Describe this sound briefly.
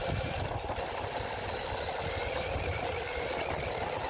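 Onboard sound of a radio-controlled rally car driving on a dirt track. The motor runs with a high whine that rises and falls in pitch as the car speeds up and slows, over the rattle and rumble of the chassis on rough dirt.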